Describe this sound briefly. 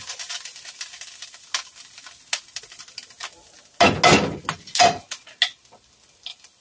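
A spatula scraping a fried egg off a nonstick frying pan.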